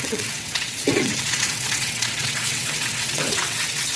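Steady hiss of rain falling on a wet tiled surface.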